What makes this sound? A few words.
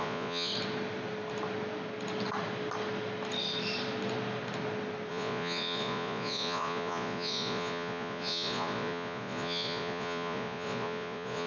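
computer mouse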